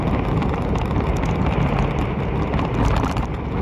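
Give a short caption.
Steady riding noise from a moving motorbike: wind rushing over the microphone with engine and tyre noise underneath, swelling now and then.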